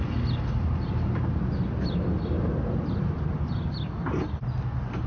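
Outdoor ambience: a steady low rumble with small birds chirping over and over, and one louder call-like sound about four seconds in.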